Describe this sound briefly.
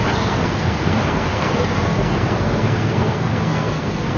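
Steady rushing of sea waves and wind with a faint low hum underneath, slowly getting quieter.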